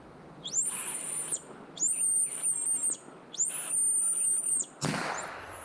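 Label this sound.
small animal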